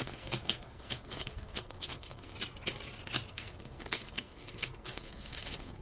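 Paper and plastic sticker sheet crinkling and crackling as it is handled and peeled, with irregular small clicks, a few a second, thickest near the end.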